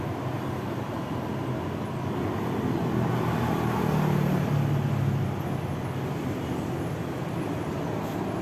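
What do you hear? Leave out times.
Steady motor-vehicle road noise: engine and tyre rumble with a haze of road and wind noise.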